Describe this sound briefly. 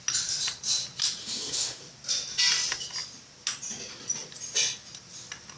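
Irregular metallic clinks and taps of hand tools and steel parts being handled during car underchassis work.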